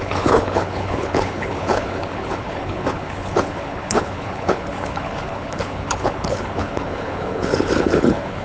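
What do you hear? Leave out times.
Close-up eating sounds of a person working through a bowl of cold raw-flounder soup (mulhoe): steady chewing and crunching of the crisp vegetables and fish.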